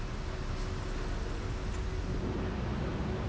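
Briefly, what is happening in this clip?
A car driving, with steady engine and road noise and a constant hum.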